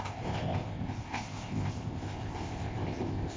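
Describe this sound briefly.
A short train of diesel-hydraulic shunting locomotives and two open gondola wagons passes close by. Diesel engine running, with repeated sharp metallic clicks and clanks from wheels and couplings over the rail joints.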